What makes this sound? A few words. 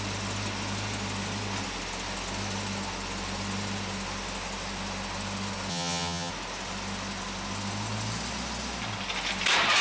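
truck engine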